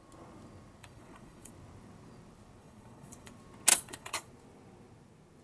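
A General Electric portable automatic record player's changer mechanism cycling at the end of a record, with the tonearm returning to its rest. There is a low mechanical running noise with light clicks, then two sharp clicks about halfway through and a fainter click near the end.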